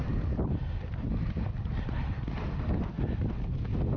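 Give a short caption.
A horse's hooves on the ground as it moves along, with people's voices around.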